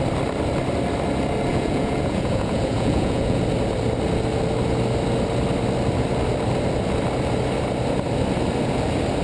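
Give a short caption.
A 2009 BMW R1200GS's boxer twin running steadily at cruising speed under heavy wind rush, with a rattle from a broken camera mount.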